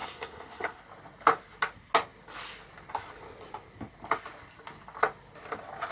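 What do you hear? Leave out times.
Irregular plastic clicks and small knocks from an 18-inch Neewer ring light being handled and adjusted, a few sharper clicks standing out among lighter ticking.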